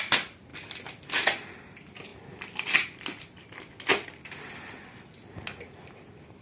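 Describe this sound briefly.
Foil wrapper of a Panini FIFA 365 card packet being torn open and crinkled in the hands.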